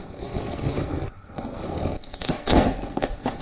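Scissors cutting through packing tape on a cardboard box, with scraping and crackling of the tape and cardboard as the box flaps are pulled open. There is a sharp knock a little before two and a half seconds in.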